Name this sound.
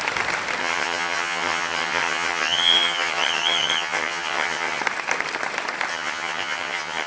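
audience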